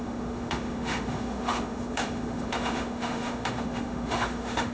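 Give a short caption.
Metal rotisserie spit rod and spit fork being worked into a raw whole chicken on a metal sheet pan: scattered light clicks and taps of metal, with soft handling sounds of the raw bird, over a steady faint hum.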